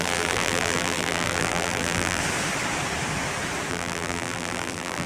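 Shallow rocky river flowing over stones: a steady rush of moving water, easing slightly toward the end.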